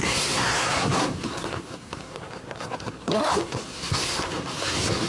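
Rustling and scraping of fabric and foam as a cushion cover is tugged over its foam and the zip is worked along, with scattered small clicks. The sound drops away about two seconds in and picks up again after about three seconds.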